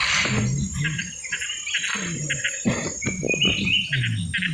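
Riverside jungle insects chirping in short repeated trills over a steady high insect drone, with a couple of sharp knocks and low murmuring voices underneath.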